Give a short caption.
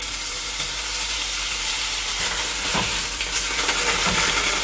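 Slices of ham sizzling in a frying pan.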